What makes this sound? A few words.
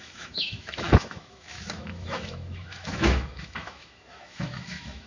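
rooster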